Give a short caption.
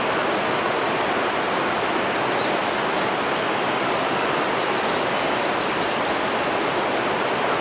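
Steady, even rushing of a mountain stream, with a thin, steady high-pitched tone above it and a few faint chirps.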